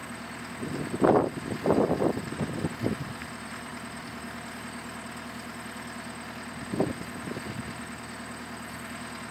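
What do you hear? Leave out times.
JCB skid-steer loader's diesel engine idling steadily.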